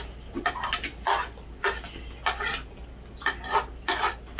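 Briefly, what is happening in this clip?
Eating sounds: a spoon clicking and scraping against a ceramic plate, with chewing.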